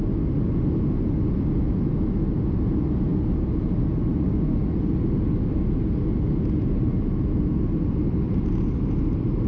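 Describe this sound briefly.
Steady low rumble of a Boeing 767's turbofan engines and rushing airflow, heard inside the cabin beside the wing during the descent to land.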